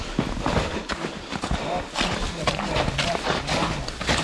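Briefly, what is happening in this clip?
Footsteps crunching and scuffing in snow on a steep climb, with the heavy, voiced breathing of an exhausted runner close to the microphone.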